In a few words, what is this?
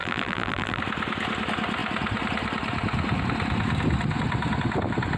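hand tractor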